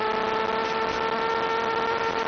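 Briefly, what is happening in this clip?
Mini quadcopter's Suppo brushless motors and propellers whining in flight, a steady high hum whose pitch shifts a little with throttle, over a steady hiss.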